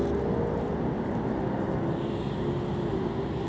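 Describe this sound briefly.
Road traffic on a busy city street: a steady rush of passing cars.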